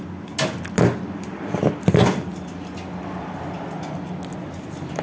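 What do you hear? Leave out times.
Sharp clicks and knocks as a hot glue gun and a metal duckbill hair clip are handled and pressed onto a ribbon bow, over a low steady hum.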